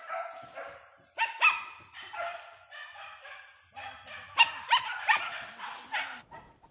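Pack of hunting dogs barking and yelping on a chase, several high-pitched voices overlapping, with sharp loud yelps at about a second and a half and again around four and a half seconds in.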